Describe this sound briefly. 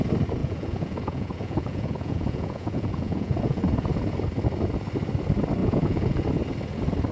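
Continuous rush of wind on the microphone and the running noise of a vehicle travelling along a road at speed.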